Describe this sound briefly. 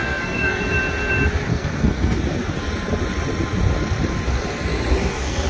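A BNSF freight train rumbling as it moves away from a grade crossing, fading.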